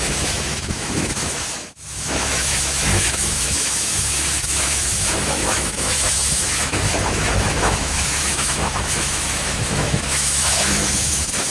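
Pressure washer lance spraying water onto stone paving slabs: a steady hissing spray with a low steady hum underneath. There is a brief break about one and a half seconds in.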